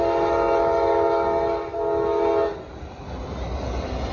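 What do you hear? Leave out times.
Amtrak passenger train's GE Genesis diesel locomotive sounding its multi-note air horn in two long blasts and a shorter one.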